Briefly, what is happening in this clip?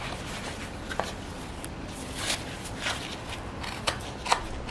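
Carving knife slicing chips off the outside of a birch wood cup (kuksa).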